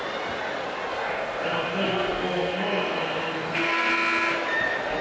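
Arena horn sounding once, a steady blast of just under a second about three and a half seconds in, after a fainter steady tone about one and a half seconds in, over crowd noise; at this point it signals a substitution for a player who has fouled out.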